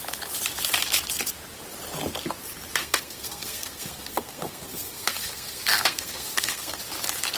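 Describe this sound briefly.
Hands crushing and crumbling chunks of reformed gym chalk mixed with cornstarch powder in a bowl: dense, irregular crunching and crackling with a few louder snaps as chunks break.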